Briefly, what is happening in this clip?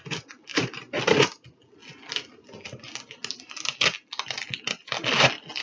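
A pocket knife slicing through packing tape and cardboard on a shipping box: a run of short, irregular scraping strokes.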